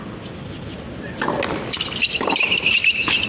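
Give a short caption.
Tennis point on a hard court.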